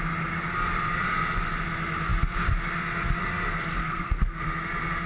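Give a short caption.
XLV 540 snowmobile engine running steadily across open snow, with frequent knocks and thumps from bumps in the snow.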